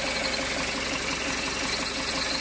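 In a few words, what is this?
excavator engine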